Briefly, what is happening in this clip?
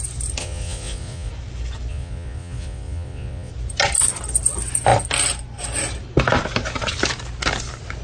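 Clear plastic packaging crinkling and rustling in bursts as items are unwrapped by hand.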